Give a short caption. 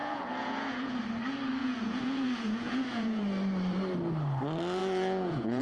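Rally car engines driven hard through corners, one car after another, each revving up and dropping in pitch repeatedly on gear changes and lifts.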